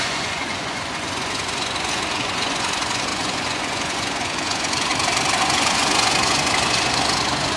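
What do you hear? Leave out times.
Class 31 diesel locomotive's English Electric V12 engine running loudly.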